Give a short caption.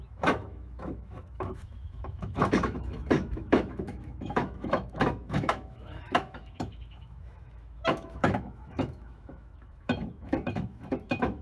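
Hand tools working bolts loose on a car's rear suspension trailing arm: irregular metallic clicks and clanks, with bursts of ratchet-wrench clicking, coming in clusters with short pauses between.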